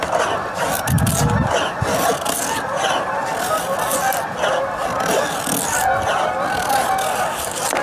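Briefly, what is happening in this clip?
A wooden baton striking the spine of a bushcraft knife to split a stick lengthwise.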